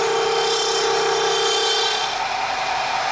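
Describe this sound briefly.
Milling machine spindle running steadily, driving a gear cutter.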